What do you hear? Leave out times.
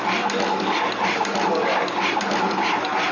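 SMT pick-and-place machine running at speed, placing SMD LEDs onto a board.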